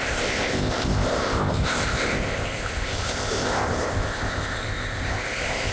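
Small sea waves breaking and washing in over a shingle beach, a steady surf noise, with wind buffeting the microphone.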